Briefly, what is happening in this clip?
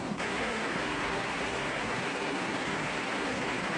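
Steady rush of water spilling over a low weir in a shallow canal.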